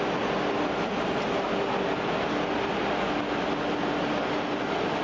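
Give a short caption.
Long-bed grinding machine running: a steady mechanical noise with a constant low hum from its grinding-head motor.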